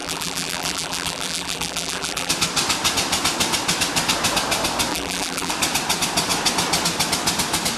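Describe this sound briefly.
Steam traction engine working on the road, its exhaust beating in a rapid, even rhythm as it comes closer.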